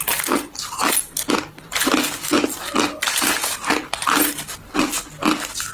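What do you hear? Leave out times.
Hard ice being bitten and chewed.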